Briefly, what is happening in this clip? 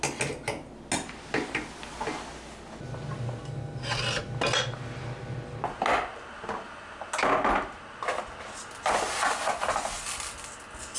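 Kitchen utensils and cookware being handled: a series of short knocks, clinks and scrapes, with dry rice grains rustling under a hand in a plastic container.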